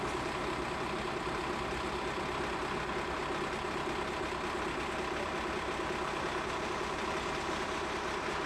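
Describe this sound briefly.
Engine of a yellow railway maintenance vehicle idling steadily.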